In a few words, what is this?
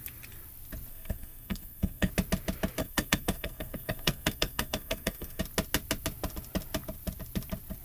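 ink pad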